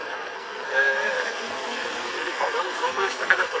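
A man's drawn-out, hesitant speech over a steady noisy background, played back through a phone's speaker.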